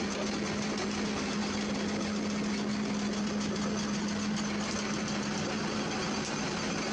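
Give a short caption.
Hitachi Zaxis 200 hydraulic excavator's diesel engine and hydraulics running steadily while the machine works.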